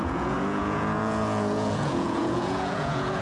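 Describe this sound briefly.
Drift cars' engines revving hard, their pitch rising and falling repeatedly, over the squeal and hiss of tyres sliding through a corner.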